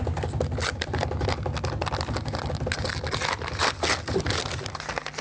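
A low drum roll runs under the crinkle and tear of a paper envelope being opened, with a few sharper rips about four seconds in. The roll stops about five seconds in.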